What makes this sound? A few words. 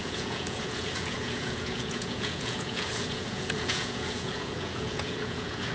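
background noise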